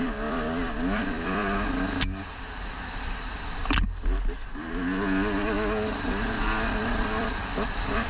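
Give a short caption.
KTM dirt bike engine revving up and down in repeated throttle bursts as it rides a muddy, snowy trail, with a steady low rumble underneath.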